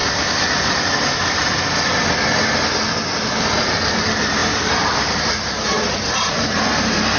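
High-pressure washer jet spraying water into a car radiator: a steady hiss of spray over the low hum of the washer pump. The jet is washing packed dirt out of the radiator fins.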